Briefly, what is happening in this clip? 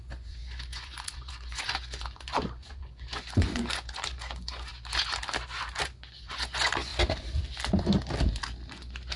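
Paperboard box lids and inserts being handled.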